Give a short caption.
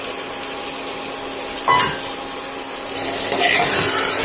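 Cauliflower frying in oil and masala in an aluminium pot, sizzling as a steel slotted ladle stirs and scrapes it, with sharp clinks of metal on metal.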